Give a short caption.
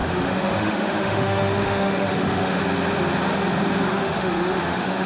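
Large diesel engine of a Tata Hitachi EX600 excavator running with a steady drone while the machine works its arm and bucket.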